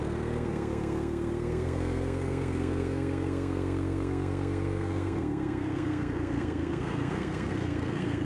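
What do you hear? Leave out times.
Built racing mini bike's small engine running hard.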